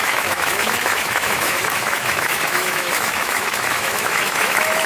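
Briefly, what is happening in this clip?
Audience applauding, steady dense clapping throughout, with a few voices calling out among it.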